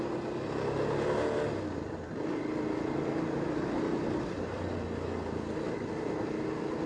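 A Bajaj 220 motorcycle's single-cylinder engine running under way on a rough dirt track. Its note rises about half a second in, dips briefly, then holds steady.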